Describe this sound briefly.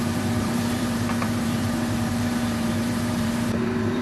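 Steady electric motor-and-fan hum in a home kitchen, with frying from tomato and scrambled egg in a wok.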